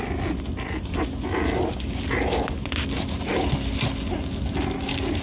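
Four-week-old puppies wrestling in play and making faint trilling little growls and whimpers, with one sharp tick about halfway through.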